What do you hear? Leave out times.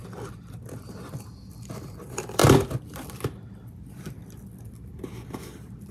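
A cardboard shipping box opened by hand: fingers scratching and picking at the cardboard while the packing tape is peeled and torn from the top flaps. Several sharp taps or knocks.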